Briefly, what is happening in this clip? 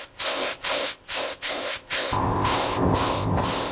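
Spray paint hissing in short repeated bursts as the drill's housing parts are coated white.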